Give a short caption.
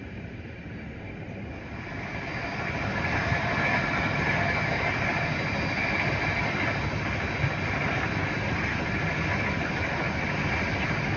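Passenger train running at speed.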